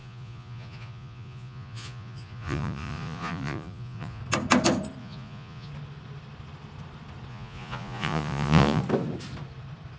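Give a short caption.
Metal clanking and scraping in irregular knocks.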